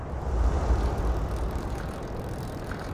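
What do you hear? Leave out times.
City traffic ambience.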